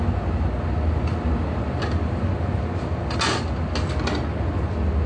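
Steady low hum underneath a few light clicks and knocks from a metal licence plate and putty knife being handled. The sharpest knock comes about three seconds in, as the plate is laid flat on the bench.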